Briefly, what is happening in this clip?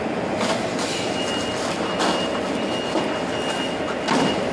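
Scattered knocks and clatters over a steady background noise as rubbish bags are pulled from a wire roll-cage trolley and dropped onto and beside large plastic wheelie bins.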